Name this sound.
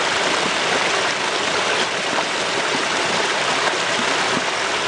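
stream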